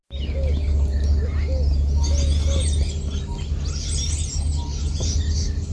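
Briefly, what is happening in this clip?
Many birds chirping and calling together over a steady low rumble.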